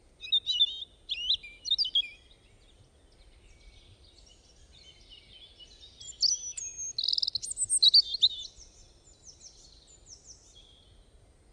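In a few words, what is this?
bird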